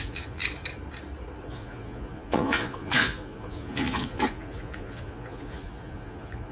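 Die-cast toy cars being handled on a table: light clicks, then a cluster of louder clicks and knocks about two and a half seconds in as the cars are set down and picked up among the others. A few softer ticks follow.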